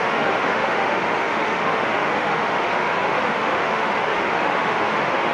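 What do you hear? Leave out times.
Heavy rain falling steadily on leaves and waterlogged ground, a dense, even hiss without a break.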